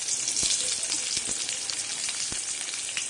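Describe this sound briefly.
Mustard seeds crackling in hot oil with a few sharp pops.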